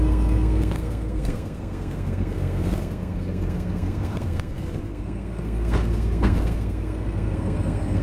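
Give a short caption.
Inside an Optare Versa single-deck bus on the move: steady low engine rumble and road noise.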